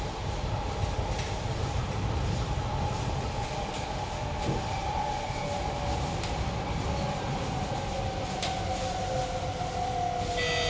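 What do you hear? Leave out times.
Traction motor whine of a Kawasaki-CRRC Sifang C151A metro train, heard from inside a passenger car. It carries an echoey ring and falls slowly in pitch as the train slows, over a steady rumble from the wheels on the track.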